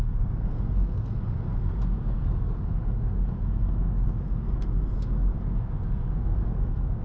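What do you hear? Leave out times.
Steady cabin noise of a 2023 Citroën C5 Aircross cruising at motorway speed: a deep, even rumble of tyres on the road and wind, over the hum of its 1.2-litre three-cylinder petrol engine.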